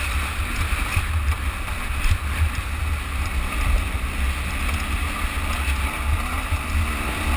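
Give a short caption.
BMW R1200GS Adventure's boxer-twin engine pulling up a steep, rocky hill climb, its pitch rising and falling with the throttle, under heavy wind buffeting on the camera microphone.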